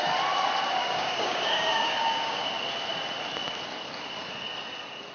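Audience applauding, the clapping gradually dying away.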